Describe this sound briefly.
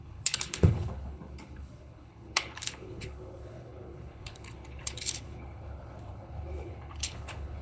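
A hard plastic toy casing being handled and turned over: scattered light clicks, taps and clinks in small clusters.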